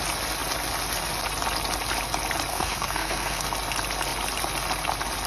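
Butter chicken sauce of tomato and cream bubbling hard in a frying pan, a steady crackle of many small pops as the bubbles burst.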